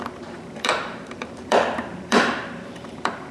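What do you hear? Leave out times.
Sharp metallic clicks and snaps of needle-nose pliers gripping and slipping off the small keeper in a 1/4-inch ratchet head, with the jaws knocking against the steel. They come at irregular intervals, a dozen or so, some in quick pairs.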